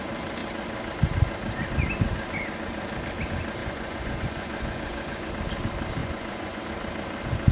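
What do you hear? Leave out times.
A waiting car's engine idling steadily.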